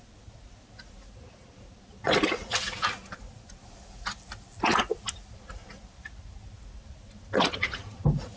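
Plastic squeeze bottle squirting liquid dye onto blocks of gym chalk in a plastic tray: three short clusters of wet squirting and splattering, about two, four and a half and seven and a half seconds in, with small faint clicks between them.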